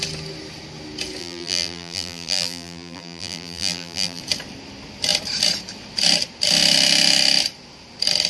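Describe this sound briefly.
Jack H2 walking foot sewing machine stitching binding through a bias folder onto thick rubber matting: mostly uneven metallic clicking of slow, stitch-by-stitch sewing.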